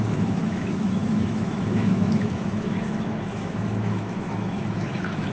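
Water poured in a steady stream into a non-stick frying pan holding a fried paste.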